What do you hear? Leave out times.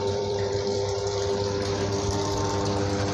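A water pump motor running with a steady hum, along with water pouring into a top-load washing machine's tub as it fills.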